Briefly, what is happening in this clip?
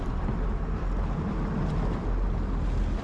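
Wind buffeting the microphone over the steady low rumble and water wash of a sportfishing boat under way at sea.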